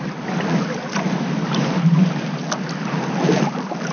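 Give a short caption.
Kayak paddling on calm water: the paddle blades dip and pull through the water in repeated strokes, with irregular short splashes and knocks and a steady rush of wind on the microphone.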